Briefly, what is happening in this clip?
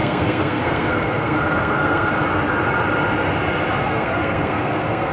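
Twin-engine jet airliner taxiing at low power: a steady rumble of its turbofan engines with a faint whine, slowly fading as it moves away.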